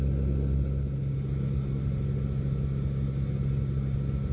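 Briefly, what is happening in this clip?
Inside the cabin of an LC-130 Hercules ski plane, its four turboprop engines give a loud, steady drone.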